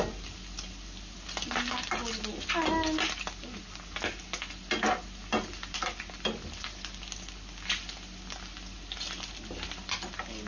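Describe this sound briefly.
Pork chunks sizzling as they fry in a nonstick frying pan, stirred with a metal spoon.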